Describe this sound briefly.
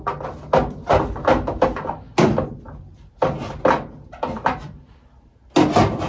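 Irregular knocks and clatter of metal furnace parts being handled inside a furnace cabinet.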